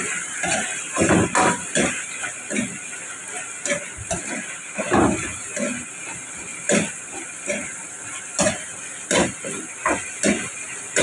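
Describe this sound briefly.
Metal ladle scraping and knocking against a wok as chicken is stirred in its bubbling cooking liquid, with a faint sizzle underneath.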